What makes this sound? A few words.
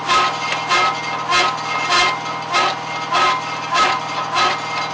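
core drill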